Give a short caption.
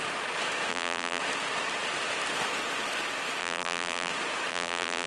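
Steady hiss of rain falling, heard through an open car window.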